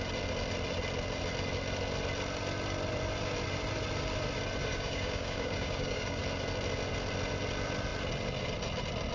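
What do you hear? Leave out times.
Briggs & Stratton LO206 single-cylinder four-stroke kart engine running under race load, heard from on board.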